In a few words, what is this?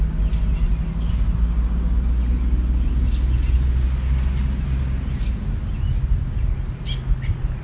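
rumble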